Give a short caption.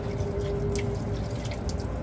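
A steady stream of water running from the tap of a plastic water tank slung under a truck's chassis, splashing below.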